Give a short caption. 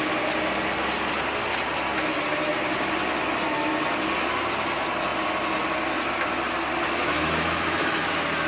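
John Deere 8100 tractor's six-cylinder diesel engine running steadily under load while pulling a disk ripper, heard from inside the cab with a constant rattle and clatter.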